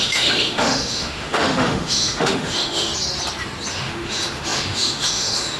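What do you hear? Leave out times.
Sparrow chicks giving thin, high begging cheeps over and over while being fed at the nest. A few sharp clicks and rustles from the dry-grass nest come in between.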